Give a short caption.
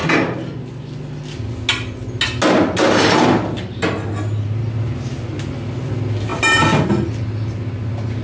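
Hammer blows on steel parts, heard as irregular clanks and knocks, some of them ringing, while a stabilizer bushing is fitted. A steady low hum runs underneath.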